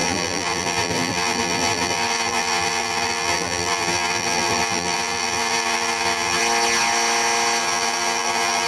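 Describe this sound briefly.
Small electric vacuum pump running steadily, its motor holding a constant hum and whine as it draws warm motor oil up into the extraction chamber.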